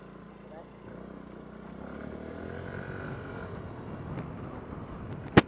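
A small motor scooter's engine idles at a standstill, then pulls away about half a second in. Engine and road noise build as it gets under way. A single sharp click sounds near the end.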